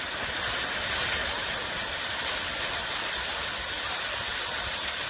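Steady roar of a rockslide, rock and debris pouring down a steep slope, with a deep rumble underneath.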